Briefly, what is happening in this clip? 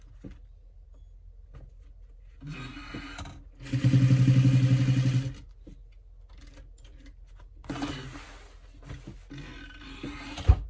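Industrial sewing machine stitching in short runs.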